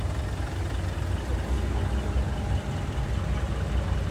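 Decorated truck (dekotora) engine idling, a steady low rumble.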